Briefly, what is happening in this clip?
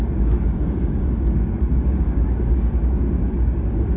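Steady low rumble in the cabin of a Boeing 737-800 taxiing with its CFM56-7B engines at idle, even and unchanging throughout.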